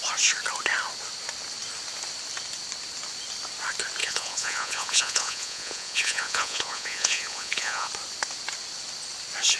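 A man whispering close to the microphone in short breathy phrases, with no voiced speech.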